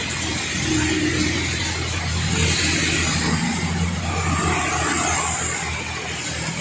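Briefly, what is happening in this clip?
Heavy rain pouring steadily.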